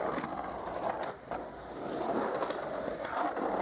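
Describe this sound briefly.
Skateboard wheels rolling on a concrete bowl, a steady rumbling roll that swells and fades as the skater carves around the bowl, with a few sharp clacks of the board.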